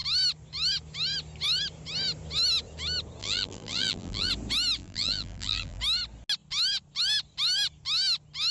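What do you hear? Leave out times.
Looped recording of a baby bird's distress calls.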